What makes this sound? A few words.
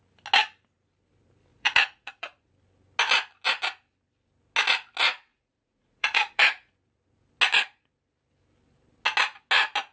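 macaw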